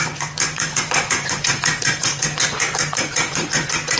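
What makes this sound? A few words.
fork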